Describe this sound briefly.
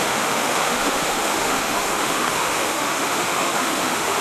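A small mountain stream running.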